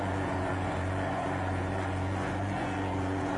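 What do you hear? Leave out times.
Tractor-driven forage chopper running steadily under load as green fodder is fed in and chopped for silage, over the drone of the tractor's diesel engine. The mix is loud and even throughout.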